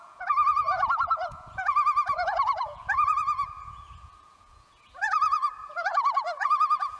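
Common loons giving tremolo calls: repeated short bursts of a rapid quavering laugh, with a pause of about a second near the middle. In the second half two voices overlap.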